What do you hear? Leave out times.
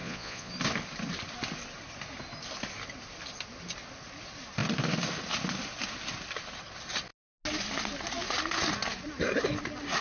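Dry corn stalks, leaves and husks rustling and crackling as ears of corn are snapped off the stalks by hand.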